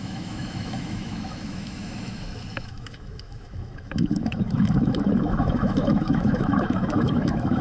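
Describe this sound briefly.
Scuba diver's regulator underwater.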